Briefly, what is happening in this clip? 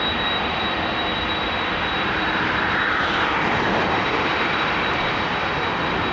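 Boeing 767 jet engines running at low thrust while the airliner taxis: a steady rush with a thin high whine, swelling and shifting in tone a few times as the aircraft moves.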